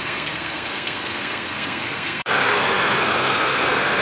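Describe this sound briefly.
Heavy rain falling, in three separate recordings joined by sudden cuts.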